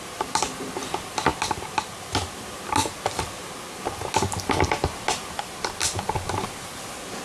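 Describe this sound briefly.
Scattered light clicks at irregular spacing.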